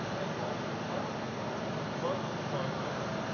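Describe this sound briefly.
Steady, loud machinery noise of a running sawdust-fired biomass steam boiler plant, its fans and combustion equipment working continuously without pause.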